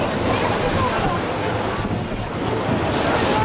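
Wind buffeting the microphone and water rushing along the hull of a ship under way at sea, over the steady low hum of the ship's engine.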